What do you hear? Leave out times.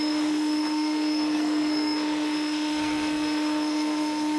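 Pressure washer running steadily, its motor and pump holding one even pitched hum under the loud hiss of the spray on a concrete garage floor.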